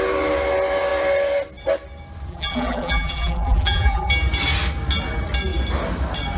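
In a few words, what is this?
steam locomotive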